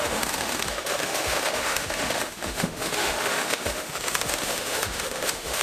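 Inflated latex 260 modelling balloons rubbing against each other as hands push one balloon through the others to lock them together: an unbroken run of rubbing with many short clicks.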